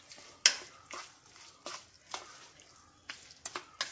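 A spoon knocking and scraping against a cooking pan while a curry is stirred, with several sharp knocks at uneven intervals.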